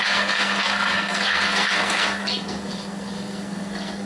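Whisk scraping through a chocolate ganache mixture in a stainless steel mixing bowl, in quick strokes about three a second that stop a little after two seconds in. A steady low hum runs underneath.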